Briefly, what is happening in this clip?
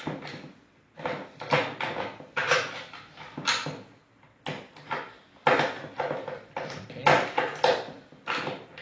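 Irregular knocks, clicks and scrapes of a metal welding-jig clamp being handled and adjusted on a PVC waterstop lying on a tabletop.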